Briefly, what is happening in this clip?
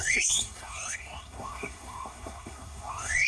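Guinea pigs wheeking.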